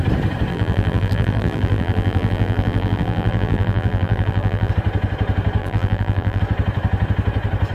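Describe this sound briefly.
Pickup truck engine running at low speed as the truck creeps along a sandy track, a steady low throb with even, rapid pulses.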